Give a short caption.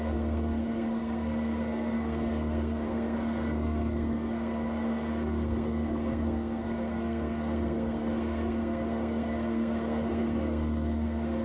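2000 Sanger DX II ski boat's engine running at a steady, unchanging pitch while towing a slalom skier at 43.5 mph.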